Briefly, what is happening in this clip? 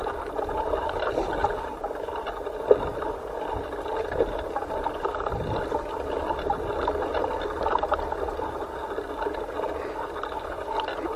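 A bike riding a bumpy dirt trail, heard through a handlebar-mounted camera: a steady muffled rumble with scattered knocks and rattles from the bumps.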